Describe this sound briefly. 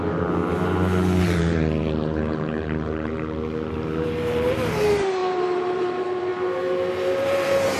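Sport motorcycle engines revving hard on a race circuit, their pitch rising and falling through gear changes as bikes pass.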